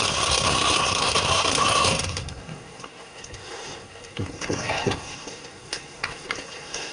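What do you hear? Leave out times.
A Marquette distributor tester spinning a Hudson Jet distributor on its stand, a steady mechanical whine and whirr.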